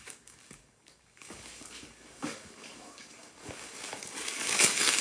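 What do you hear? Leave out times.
Cardboard packaging being handled and opened.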